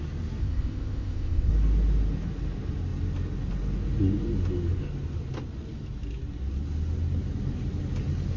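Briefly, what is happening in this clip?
Low rumble of a van's engine and tyres heard from inside the cabin as it drives slowly, rising and easing with the throttle.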